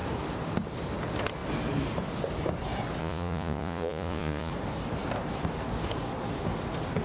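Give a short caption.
Cloth wiping a chalkboard clean: a long run of quick rubbing strokes, one after another.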